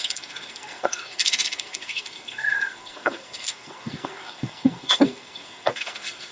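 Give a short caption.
Small steel parts of a homemade drill press vise handled on a wooden workbench: scattered clicks, taps and knocks as a threaded rod, nut and washers are fitted.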